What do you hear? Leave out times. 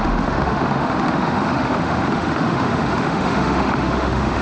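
Sikorsky CH-53 heavy-lift helicopter hovering low overhead. Its rotors and three turbine engines make a steady, deep noise.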